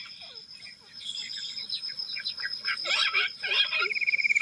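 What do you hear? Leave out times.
Jungle bush quail calling in a chorus of short chirping whistles.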